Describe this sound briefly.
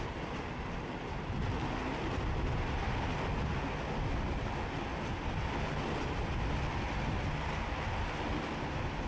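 Roller skate wheels rolling steadily over paved ground: a continuous low rumble with a rough hiss above it.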